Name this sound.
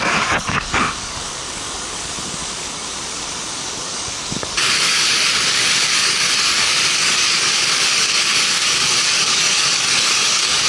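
waterfall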